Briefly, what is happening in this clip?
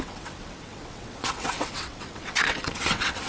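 Pages of an album photobook being opened, turned and handled: irregular paper rustles and scrapes, with a few sharper knocks as the book is moved.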